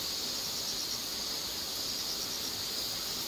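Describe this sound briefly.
Insects chirring steadily, a continuous high-pitched buzz.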